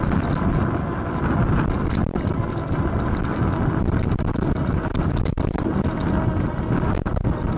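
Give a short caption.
Wind buffeting the microphone of a bicycle-mounted camera, over a steady rumble of tyres on the road, with small knocks and rattles scattered throughout as the bike rolls over the road surface.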